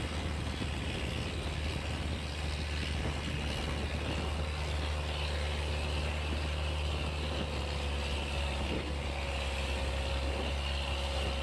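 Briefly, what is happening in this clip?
A boat engine running steadily at speed, a constant low drone, with water rushing and splashing past the hull.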